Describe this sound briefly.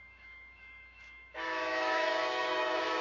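Siemens SC-44 Charger diesel-electric locomotive sounding its multi-note air horn in the grade-crossing pattern: long, long, short, long. Between the blasts, grade-crossing bells ring steadily.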